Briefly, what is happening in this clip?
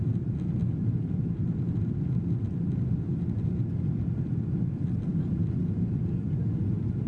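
Steady cabin noise inside a Boeing 777-200 climbing after takeoff: the low drone of the engines and rushing air, with a few faint steady tones above it.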